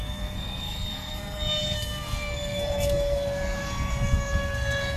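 Electric ducted fan of a Top RC Hobby Jet Star RC jet whining in flight. The whine rises a little in pitch at the start, then holds steady.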